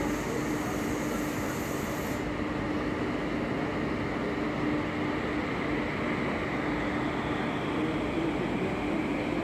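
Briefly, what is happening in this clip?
Indian Railways electric locomotive standing with its on-board machinery running: a steady loud hum with one held tone.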